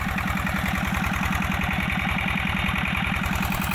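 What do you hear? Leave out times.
New single-cylinder diesel engine running with a fast, even beat, driving a belt-driven water pump.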